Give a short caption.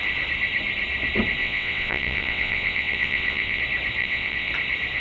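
Scaffold intruder alarm sounding: a continuous, rapidly pulsing high-pitched tone. A couple of faint knocks come from climbing on the steel scaffold tubes.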